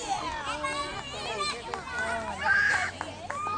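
Young children chattering and calling out over one another, with one louder high-pitched cry about three seconds in.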